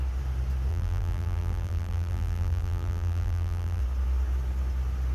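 Birchwood 22 river cruiser's engine running steadily under way, a loud, even low drone heard from inside the boat's cabin.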